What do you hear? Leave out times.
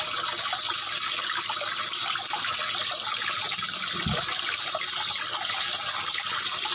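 Steady trickling of water in a fish tank pond.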